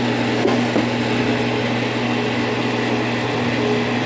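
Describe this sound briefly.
Steady electric hum and whir of running saltwater aquarium equipment, holding several constant tones over a hiss.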